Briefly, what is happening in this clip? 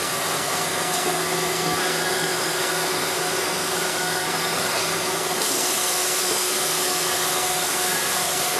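Lubricating-oil filling and capping line running: a steady mechanical drone of motors and conveyors, with a constant hum and a strong hiss.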